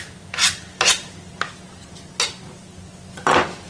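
A serving spoon scraping and knocking against a pot in about six short strokes, scooping out the last of the pie filling, with the loudest knock near the end.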